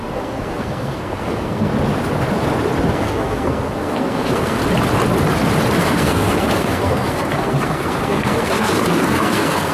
Port Dalhousie East Pier terminus, St. Catharines, ON, Canada - East Pier
The sound of Lake Ontario at the newly-rebuilt Port Dalhousie East Pier (St. Catharines, ON). First we hear the Zoom H2n on the surface of the pier, then amid the rock berm below the pier surface but above the water, then we hear the Aquarian Audio H2a hydrophone about a half meter underwater at 2 close locations. The Port Dalhousie Piers, first constructed in the 1840s at the terminus of the second Welland Canal, extend the mouth of Port Dalhousie harbour on both the east and west banks. The piers were closed for safety reasons in 2015 and re-opened in June 2021.